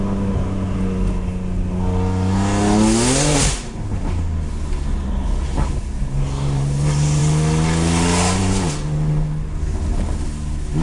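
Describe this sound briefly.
BMW M4's twin-turbo straight-six, tuned to about 720 bhp and breathing through an Armytrix exhaust, accelerating hard through the gears. Its pitch climbs in repeated runs and drops sharply at each upshift, with sharp cracks around several of the gear changes.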